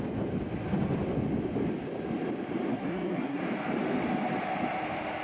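Airbus A340-600's four Rolls-Royce Trent 500 turbofans at take-off thrust as the jet rotates and lifts off: steady, rumbling jet noise, with a higher engine whine coming through over the last couple of seconds.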